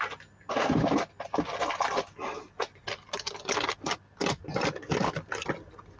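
Crafting supplies being worked out of their plastic packaging: irregular crinkling, scraping and tapping of plastic and card.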